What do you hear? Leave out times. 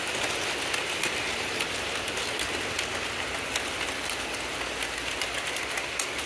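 HO scale model train cars rolling steadily past on the track, with a constant whir and many irregular sharp clicks from the wheels running over the rails.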